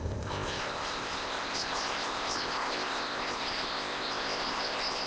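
Steady outdoor ambience: an even hiss with faint high chirping over it, starting under half a second in.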